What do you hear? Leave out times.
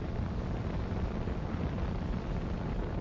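Quadcopter drone's motors and propellers running, heard on its onboard camera, with wind buffeting the microphone. The steady motor hum shifts in pitch now and then as the drone manoeuvres.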